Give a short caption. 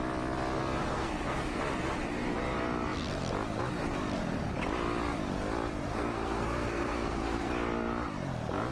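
A 2015 Yamaha YZ250F's 250 cc four-stroke single-cylinder engine, ridden hard around a motocross track: it revs up and falls off again and again.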